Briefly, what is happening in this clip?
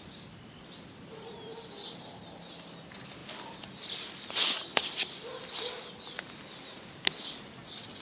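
Small birds chirping and singing in quick runs of short, high notes throughout.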